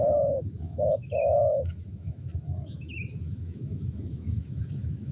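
Spotted doves cooing: a long coo at the start, then a short note followed by a longer coo about a second in, and a fainter coo around two and a half seconds in. Small birds chirp faintly over a steady low rumble.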